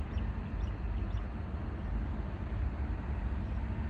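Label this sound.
crow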